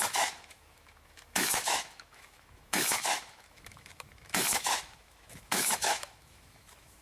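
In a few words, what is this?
shotgun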